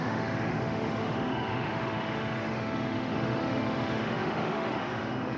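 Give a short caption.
Salem 1600 coal auger drilling machine running steadily: a loud, even engine drone.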